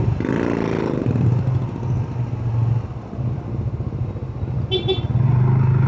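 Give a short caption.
Busy city street traffic.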